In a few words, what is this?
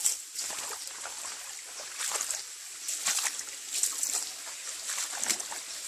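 stream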